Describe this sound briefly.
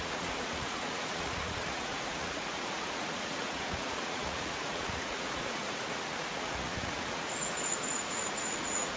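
Steady rushing of a nearby bush stream.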